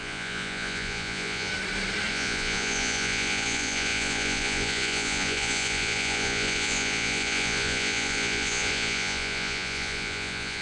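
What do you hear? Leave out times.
Snowmobile engine running as it rides along, with wind noise on the mic.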